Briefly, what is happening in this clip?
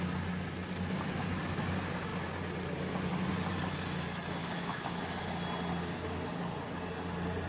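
East Midlands Trains Class 222 Meridian diesel multiple unit running along the platform, with a steady low diesel engine drone and rail noise.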